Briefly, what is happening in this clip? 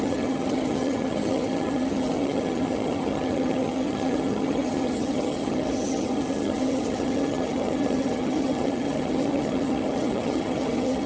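Beef steak sizzling as it pan-fries in oil, a steady hiss.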